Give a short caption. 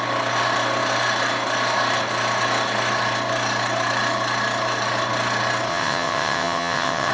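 Bench drill press running steadily with a low motor hum as its bit is fed down into a metal bar.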